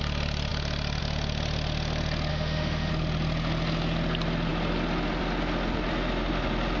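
Farm tractor engine running steadily as it tows a wagon, a low even engine note.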